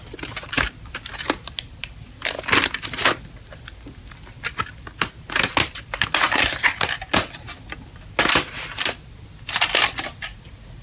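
A plastic clamshell VHS case being handled and opened, with scattered clicks and knocks of plastic as the cassette is taken out and turned in the hand, most frequent in the second half.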